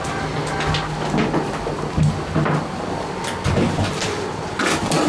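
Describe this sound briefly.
Footsteps on fallen plaster, wallpaper and debris over a wooden floor: irregular steps and scuffs.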